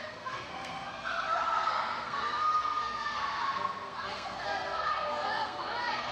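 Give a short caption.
Many children's voices chattering and shouting at once, echoing in a large hall.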